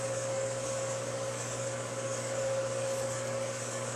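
Small metal lathe running with its chuck spinning: a steady motor hum with a constant higher whine over it.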